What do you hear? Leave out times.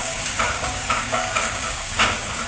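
Potato chips sizzling as they fry in hot oil, with a spoon clicking and scraping against a pot as it is stirred.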